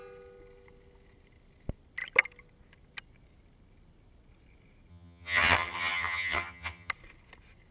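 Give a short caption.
Underwater speargun and gear noise.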